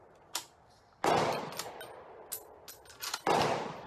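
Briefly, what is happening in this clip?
Rifle shots under a covered shooting shelter.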